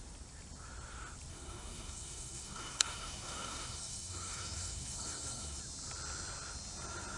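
Insects buzzing steadily while an animal calls in a regular series of short notes, about ten of them, roughly one every two-thirds of a second. One sharp click about two and a half seconds in.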